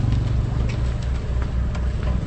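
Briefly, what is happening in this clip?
Motorcycle engine idling with an even low beat.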